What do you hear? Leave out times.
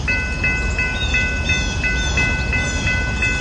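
An approaching MLW RS18u diesel locomotive.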